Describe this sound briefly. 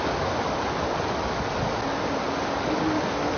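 Water rushing steadily over a low weir and through the white-water below it. A faint wavering hum from the RC bait boat's motor comes and goes over the rush.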